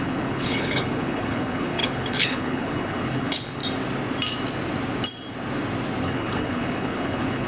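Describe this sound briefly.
Small forged iron pieces clinking as they are set down on a steel anvil face.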